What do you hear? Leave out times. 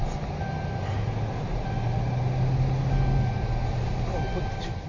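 Car cabin noise while driving.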